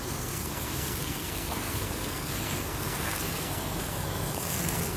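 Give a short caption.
Water from a garden hose spraying and splashing steadily onto leafy garden plants.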